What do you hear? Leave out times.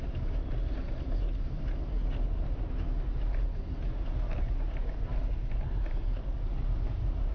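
Steady low rumble of street and riding noise heard from a bicycle moving through city streets, with faint clicks and rattles scattered through.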